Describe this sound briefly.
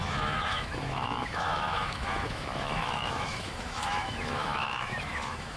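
Wildebeest herd calling.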